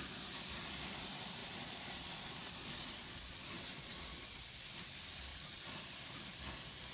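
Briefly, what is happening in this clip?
Stuffed burger patties sizzling on a gas grill's grate: a steady, high-pitched hiss.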